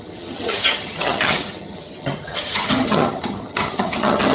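Handling and rummaging noises: an item set down on a table, then tools and items knocking and sliding in the open metal drawer of a toolbox chest, with a run of sharp knocks near the end.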